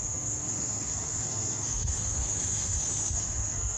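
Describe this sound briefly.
A steady, high-pitched chorus of insects trilling without a break.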